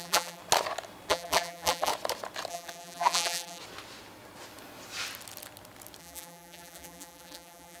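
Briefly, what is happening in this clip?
Ice cubes cracking and clinking in a glass as a drink is poured over them.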